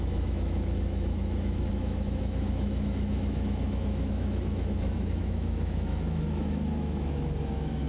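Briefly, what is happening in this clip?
1989 BMW 325i's M20B25 inline-six with a Spec E30 exhaust, heard inside the stripped-out cabin, driven at low speed with the revs rising and dropping several times as it pulls away.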